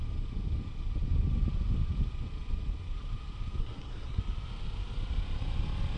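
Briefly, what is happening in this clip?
Sport motorcycle riding at speed: the engine's note runs under heavy wind rumble on the helmet microphone.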